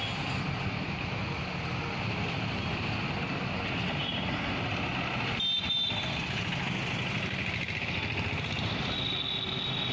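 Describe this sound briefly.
Steady motor-vehicle and road traffic noise.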